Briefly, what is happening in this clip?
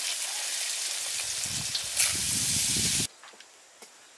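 Climbing perch (Anabas testudineus) deep-frying in hot oil in a wok.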